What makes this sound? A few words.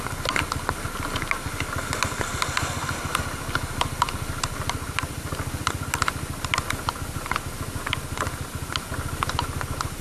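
rain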